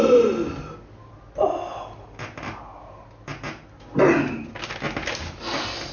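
A person's voice in a small room: a drawn-out exclamation with falling pitch at the start, a few shorter vocal sounds, and a breathy hiss near the end.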